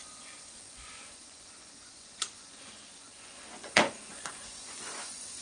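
Handling noise from hand tools: a light click, then a sharp knock about three and a half seconds in with a smaller one just after, as wire cutters and a cut-off power plug are set down.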